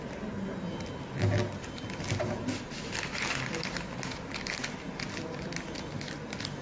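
A sheet of glossy origami paper rustling and crinkling faintly as hands fold and press it flat, in scattered short rustles.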